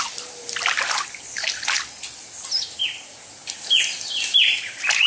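Water sloshing and splashing as a freshly caught fish is handled in the shallows at the river's edge. A bird calls a run of short, falling chirps, starting about halfway through and coming faster near the end.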